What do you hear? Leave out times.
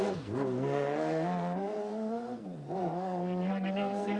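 Rally car engine revved hard as the car approaches and passes close by. The pitch climbs and drops several times through gear changes and braking.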